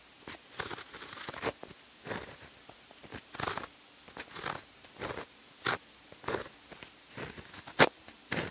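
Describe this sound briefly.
Pen nib scratching over paper in short separate strokes as Japanese characters are handwritten, quiet.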